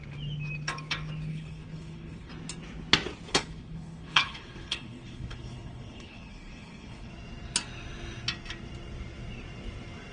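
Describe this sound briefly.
Metal-on-metal clicks and clinks as an adjustable wrench turns the bed-knife adjustment bolts on a manual reel lawnmower, in short bursts of sharp clicks.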